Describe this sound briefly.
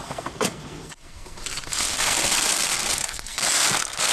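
Plastic bags rustling and crinkling as a hand rummages through a wooden storage drawer.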